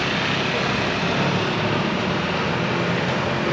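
Street traffic: motorbike and car engines running along a busy road, a steady wash of noise with a low engine hum underneath.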